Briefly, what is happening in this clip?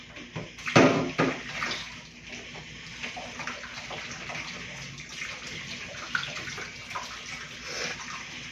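Tap water running into a kitchen sink during dishwashing, with dishes and glasses knocking and clinking against each other and the sink now and then.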